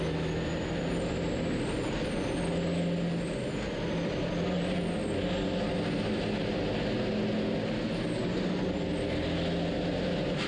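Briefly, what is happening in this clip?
Diesel engines of racing semi-trucks running hard around the oval, with high turbo whistles that rise and fall as the drivers work the throttle.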